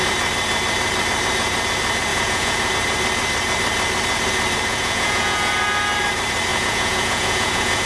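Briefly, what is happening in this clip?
Class 65 diesel-electric locomotive running steadily as it approaches, its engine and turbocharger giving a steady whine.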